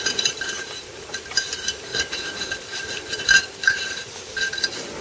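Thin tie-down wire being handled against the underside of a ceramic bonsai pot: faint scratching and small clicks, with two sharper clicks about three and a half seconds in.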